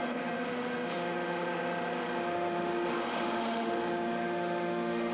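Deep-drawing press running with a steady machine hum of several held tones as its punch draws a metal tube through the die.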